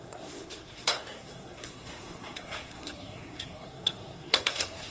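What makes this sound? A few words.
clam shells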